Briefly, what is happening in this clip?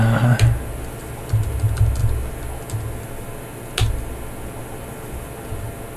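Computer keyboard keys pressed now and then.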